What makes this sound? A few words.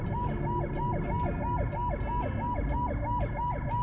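siren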